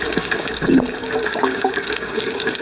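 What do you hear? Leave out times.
Underwater reef sound picked up by a waterproof camera.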